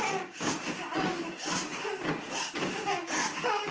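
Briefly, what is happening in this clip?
A toddler laughing in a rapid run of short bursts while bouncing in a crib.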